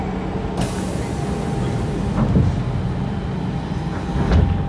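Siemens C651 train's pneumatic sliding saloon doors closing: a hiss of air starts about a second in, a knock comes midway, and the doors thump shut near the end as the hiss cuts off. A steady low hum runs underneath.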